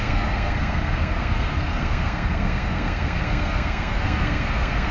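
Wind buffeting the microphone: a steady low rumble with an even hiss above it.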